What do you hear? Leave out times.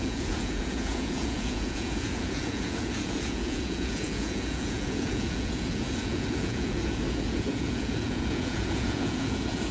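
Freight train of covered hopper cars rolling past: a steady low noise of wheels running on the rails.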